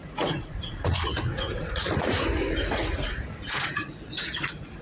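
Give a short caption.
Footsteps crunching and crackling over dry leaves, twigs and broken roof-tile pieces on a debris-strewn floor, in irregular snaps and clicks.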